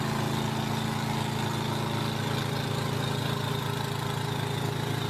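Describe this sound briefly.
Two-stage snowblower's engine running steadily at working speed while the machine throws snow out of its chute.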